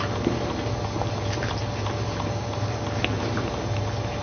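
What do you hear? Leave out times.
Newborn Cairn terrier puppies squeaking.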